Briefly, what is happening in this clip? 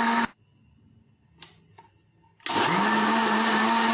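Electric blender motor running steadily as it blends a yogurt, gram flour and water batter.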